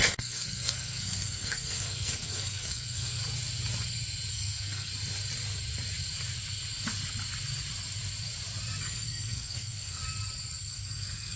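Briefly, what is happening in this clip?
Insects chirping outdoors, faint.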